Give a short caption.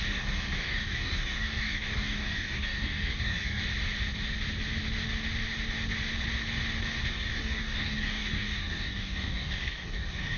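Kawasaki Z750S inline-four engine running at a steady cruise under heavy wind rush.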